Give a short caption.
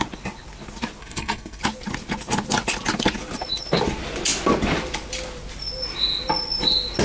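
Electrical insulating tape being unwound and wrapped by hand: soft crinkling and small scattered clicks.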